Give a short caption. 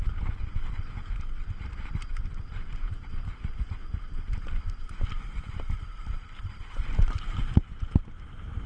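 Mountain bike ridden over a rough dirt trail: wind on the microphone and the rumble and rattle of the bike over bumps.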